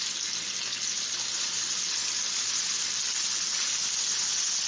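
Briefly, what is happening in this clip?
Breakfast steak searing in hot oil and butter in a skillet.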